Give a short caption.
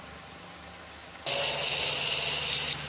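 Wood lathe spinning a wooden blank while a turning tool cuts into it, a loud steady scraping over the motor's hum.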